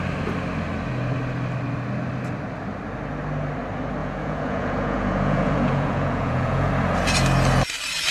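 Outdoor street ambience with steady traffic noise and a low engine drone. Near the end there is a brief bright hiss, and the low drone cuts off suddenly.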